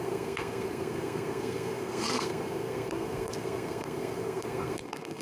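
A steady low hum with a scattered series of sharp clicks. The clicks come singly at first and then three or four close together about four and a half seconds in. A short breathy noise comes about two seconds in.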